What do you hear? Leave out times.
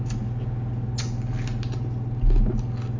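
Raw red bell pepper being bitten and chewed close to the microphone: irregular crisp, wet crunches, with a few dull low thumps, over a steady low hum.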